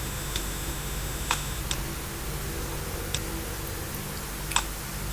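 About five sharp computer mouse clicks, spaced irregularly, over a steady low background hum.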